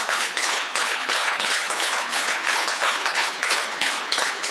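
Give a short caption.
Concert audience applauding.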